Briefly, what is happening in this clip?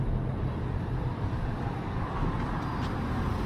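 Road traffic: a steady low rumble, with a car passing close by.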